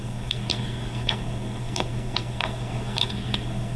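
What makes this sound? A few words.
fingers tapping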